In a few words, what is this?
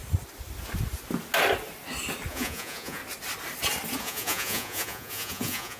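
bang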